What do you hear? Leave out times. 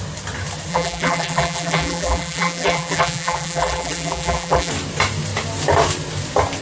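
Food sizzling in oil in a nonstick wok while a spatula stirs it, knocking and scraping against the pan.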